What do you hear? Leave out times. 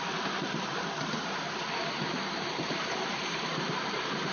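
Five-inch gauge coal-fired miniature steam locomotive, a Polly 6, running under way: a steady hiss of steam over a constant, irregular clatter of small wheels on the track.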